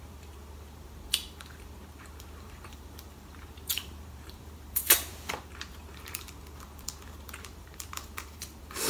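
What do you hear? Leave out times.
Snow crab leg shells cracking and snapping between the fingers in scattered sharp clicks.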